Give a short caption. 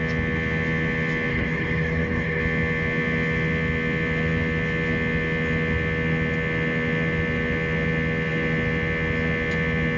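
Airbus A321 jet engines heard from inside the passenger cabin as the airliner climbs after takeoff: a steady drone of several held hums and whines over a low rumble.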